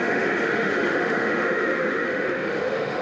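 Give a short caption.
Radio-controlled scale trucks running, with a diesel-style engine sound idling and revving under load.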